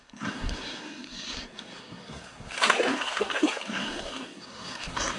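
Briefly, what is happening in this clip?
A hooked white-spotted char splashing and thrashing at the water's surface as it is played in on a fly line.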